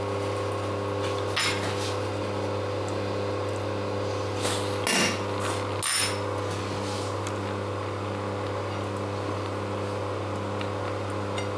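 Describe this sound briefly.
A fork and plate clinking now and then as spaghetti is arranged on the plate: about five separate sharp clinks and knocks, over a steady low hum.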